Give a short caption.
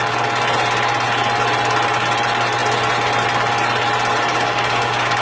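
A loud, steady buzzing drone with a fast rattle running through it, unchanging in pitch and level.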